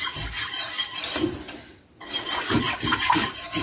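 A spatula scraping and stirring around the bottom of an enamelled cast-iron Dutch oven through thin gravy as it thickens, in repeated strokes with a short pause about two seconds in.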